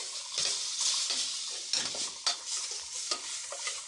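A wooden spoon stirring an onion and tomato aderezo frying in oil in a stainless steel pot: a steady sizzle, with the spoon scraping and knocking against the pot roughly twice a second.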